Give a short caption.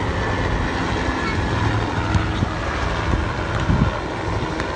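Wind rumbling on the microphone, with a few short sharp knocks of a footvolley ball being kicked and headed during a rally.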